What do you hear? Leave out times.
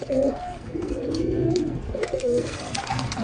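A flock of Pakistani high-flyer pigeons cooing in their loft, many overlapping coos going on without a break.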